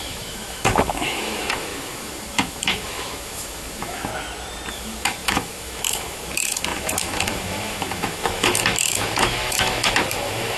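Scattered metallic clicks and clinks of a socket wrench on the cylinder head nuts of a Villa 2.5 HP stationary engine as they are worked loose, coming in quick runs about five and a half seconds in and again about eight and a half seconds in.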